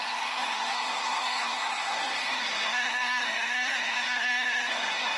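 Electric heat gun blowing hot air steadily at a soldered wire splice: a constant rush of air with a low hum and a faint high whine from its fan motor.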